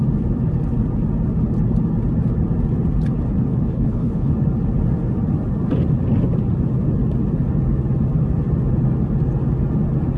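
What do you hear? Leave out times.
Steady rumble of a car's engine and tyres heard inside the moving car's cabin.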